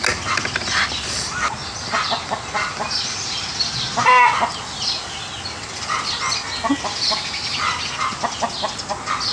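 Chickens clucking intermittently, with a short pitched call about four and a half seconds in. A single sharp click comes near the start and is the loudest sound.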